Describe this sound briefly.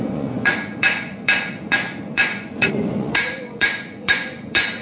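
Hand hammer striking a red-hot mild-steel bar on an anvil.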